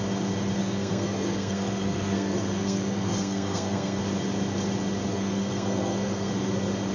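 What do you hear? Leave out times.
Steady, loud hum of commercial kitchen machinery: the extraction hood's fan and the refrigeration units run without change.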